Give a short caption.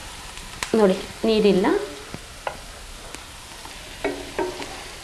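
Masala-coated pork frying with onions and green chillies in a non-stick pan, a steady sizzle, as it is stirred with a spatula that gives several sharp knocks against the pan.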